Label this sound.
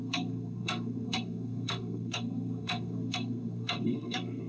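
wall clock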